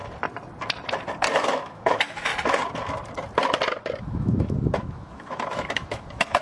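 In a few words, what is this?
hammer smashing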